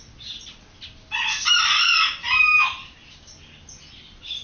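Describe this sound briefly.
Whiteboard marker squeaking and scratching on a whiteboard in many short strokes while a drawing is made.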